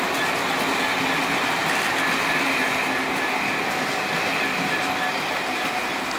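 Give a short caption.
A train of passenger coaches running past along the platform.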